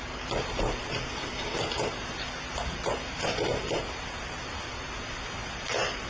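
Small sharp clicks and taps of a screwdriver working screws in the plastic underside of an HP notebook: a quick run of them between about a half and four seconds in, then a single louder tap near the end.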